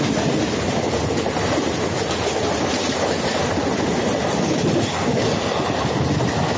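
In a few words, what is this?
train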